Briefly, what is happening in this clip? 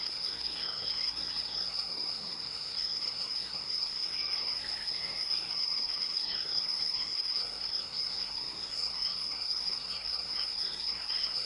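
A chorus of crickets making a steady, unbroken high trill.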